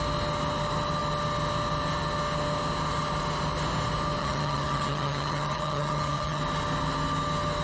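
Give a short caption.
Ship's engine-room machinery running steadily.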